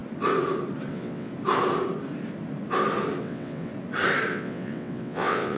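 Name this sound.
breathing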